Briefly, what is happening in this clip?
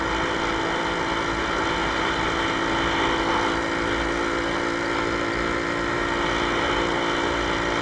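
Jawa 20 Pionýr's 50 cc two-stroke single-cylinder engine running steadily under way at cruising speed, its pitch drifting up and down only a little.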